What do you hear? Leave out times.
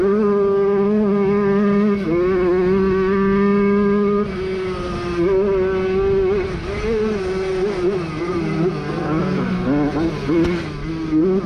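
Jawa 50 two-stroke moped engine running hard at high revs, its pitch dipping and rising again several times as the throttle is eased off and reopened.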